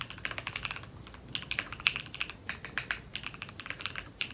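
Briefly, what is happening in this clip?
Custom E7-V2 mechanical keyboard with an aluminum plate, Tropical switches lubed with Krytox 205g0 and GeekArk BOW keycaps, typed on at a steady pace: a fast stream of clacky keystrokes with a few short pauses.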